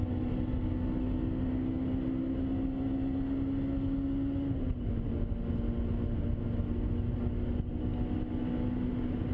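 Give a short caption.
Honda S2000 AP1's 2.0-litre four-cylinder VTEC engine at high revs, heard from inside the cabin over wind and road noise.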